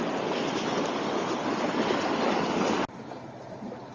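Steady rush of running water, cutting off abruptly about three seconds in and giving way to a much fainter outdoor hiss.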